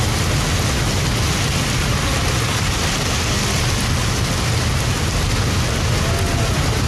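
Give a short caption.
Heavy monsoon rain pouring steadily onto a waterlogged street: a constant, even hiss with a low rumble underneath.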